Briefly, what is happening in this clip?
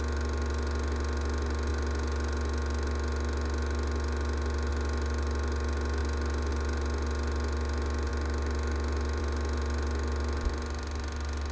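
16mm cine projector running steadily, a continuous motor hum and mechanical whirr.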